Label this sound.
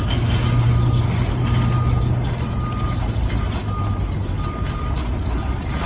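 reversing alarm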